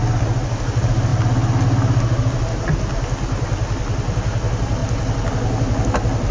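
Motorcycle engine running at low revs with a steady, even pulsing beat as the bike rolls slowly to a stop.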